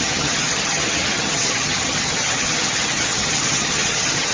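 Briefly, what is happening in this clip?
Water cascading down the face of a concrete dam spillway into the pool below.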